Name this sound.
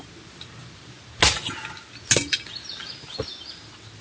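knock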